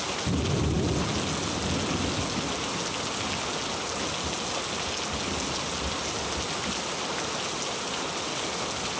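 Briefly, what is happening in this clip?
Steady rain falling.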